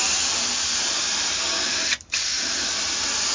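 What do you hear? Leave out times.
Airbrush spraying paint, a steady hiss of air and paint.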